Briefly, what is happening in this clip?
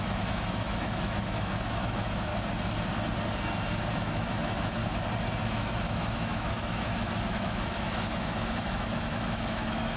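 New Holland TC54 combine harvester at work: its diesel engine and threshing machinery running steadily under load as it cuts the crop, a constant drone with a hiss over it.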